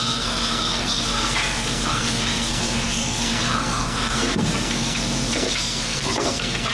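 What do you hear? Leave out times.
A motorcycle front fender being worked into place between the fork legs.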